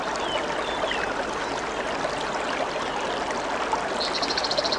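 Steady rush of flowing water, like a stream, with a few faint high chirps and a rapid high trill starting about four seconds in.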